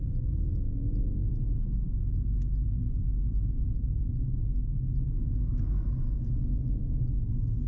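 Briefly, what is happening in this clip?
Steady low rumble of a car being driven, heard from inside the cabin.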